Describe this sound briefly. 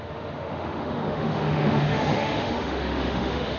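Road traffic passing close by, at least one vehicle a motorcycle: three engine sounds, each swelling up as it nears and fading as it goes.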